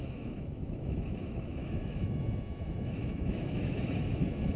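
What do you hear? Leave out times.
Wind buffeting the microphone of a camera carried on a paraglider in flight: a steady, dense rush of airflow noise, strongest in the low range.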